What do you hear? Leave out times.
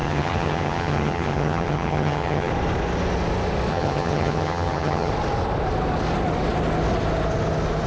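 Sodi RX-8 rental kart's 270cc single-cylinder four-stroke engine running under load, its pitch dipping and climbing again several times as the kart lifts off and gets back on the throttle. Heavy wind rush on the helmet-mounted camera runs under it.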